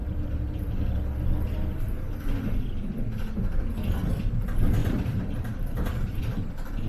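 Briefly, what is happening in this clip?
City bus under way.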